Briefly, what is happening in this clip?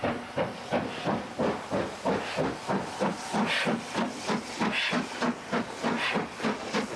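Steam locomotive working hard, its exhaust beating regularly over a steady hiss of steam.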